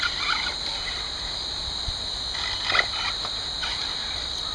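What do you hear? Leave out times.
Water splashing and sloshing as a Traxxas Summit electric RC crawler churns through a shallow creek, with a steady high tone underneath.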